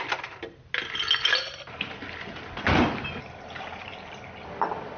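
Glass clinks and a clatter of kitchen items, with one louder knock about three seconds in, then almond milk poured from a bottle into a tall glass, a steady pouring sound for the last couple of seconds.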